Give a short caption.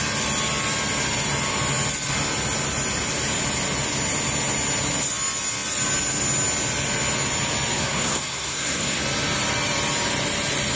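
Sliding panel saw running with its blade cutting plywood in a series of short cuts, trimming the corners off a polygon to round it into a circle.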